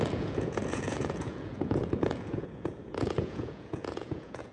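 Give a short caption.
Fireworks going off.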